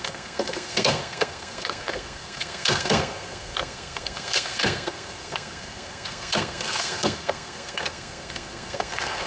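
An irregular series of sharp knocks and clicks, a few much louder than the rest, like hard objects being handled and set down.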